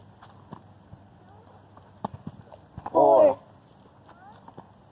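Two people doing burpees on the ground: scattered light taps and scuffs of hands and shoes landing, with one loud shouted rep count about halfway through.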